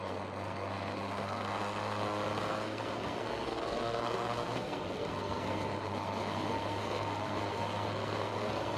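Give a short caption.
Motorcycle engine heard from an onboard camera at road speed, with steady wind and road rush.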